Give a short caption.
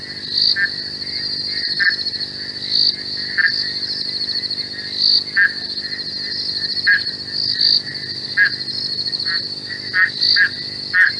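Night chorus at a waterhole.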